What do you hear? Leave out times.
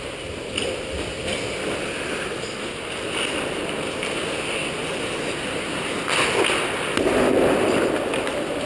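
Ice hockey play at the goal: skate blades scraping on the ice with sharp clacks of sticks and puck scattered through.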